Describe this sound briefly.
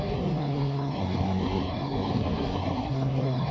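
Motorcycle engine running on the road.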